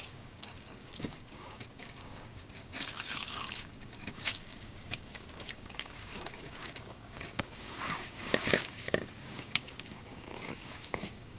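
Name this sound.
crumbling clay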